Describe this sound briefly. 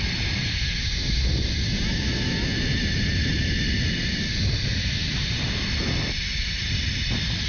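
Zipline trolley pulleys running along the steel cable with a steady whine that rises in pitch as the rider picks up speed, holds.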